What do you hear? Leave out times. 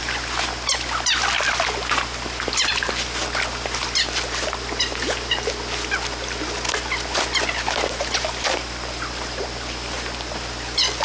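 Leopard frogs startled at a duckweed-covered pond: many short squeaks, each falling quickly in pitch, mixed with soft plops as they leap into the water.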